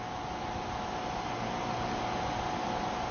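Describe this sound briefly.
Amtrak train of Amfleet coaches rolling along the track, a steady loud run of wheel-on-rail noise with a steady whine held over it.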